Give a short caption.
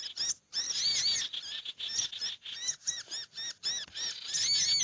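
Bird-lure recording for small birds: a dense, busy mix of a common iora's harsh chattering, an olive-backed sunbird's noisy twittering and a black-naped monarch's calls, laid together to sound like agitated birds with one caught ('kejepit'). High chirps and trills follow one another.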